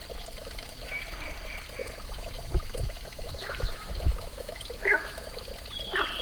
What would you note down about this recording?
Frogs chirping, Bird sounds, Small water